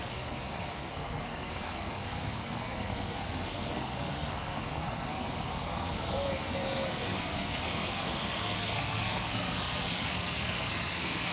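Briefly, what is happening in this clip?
A 15-inch gauge miniature railway train running.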